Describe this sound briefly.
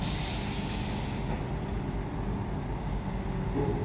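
Heavy diesel engines of a truck and a mobile crane running steadily.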